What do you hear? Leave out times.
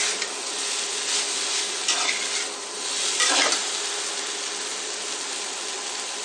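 Vegetables and boiled pasta sizzling in oil in an aluminium kadai while being stirred and tossed with a metal slotted spatula, with irregular scrapes and knocks of the spatula against the pan.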